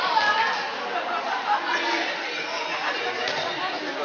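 Overlapping voices of spectators and players chattering and calling out in a large, echoing sports hall, with a couple of sharp knocks.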